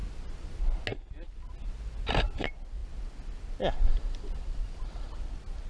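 Nikon DSLR shutter firing: two sharp single clicks, about half a second in and again near the middle, over a low rumble. There are a couple of short voice sounds between them.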